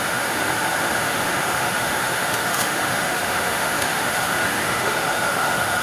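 Steady low hiss of room noise, with a few faint, light ticks of a USB cable being handled around the middle.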